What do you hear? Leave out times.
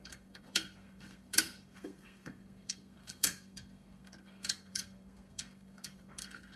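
Irregular sharp metallic clicks and ticks as a screw and nut are turned by hand in the sheet-steel corner of a metal typewriter table leg, over a faint steady hum.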